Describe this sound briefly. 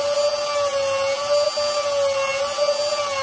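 Compact trim router spinning up and running with a steady high whine, its pitch wavering slightly as the bit makes a shallow pass into a laminated wood grip blank held in a jig.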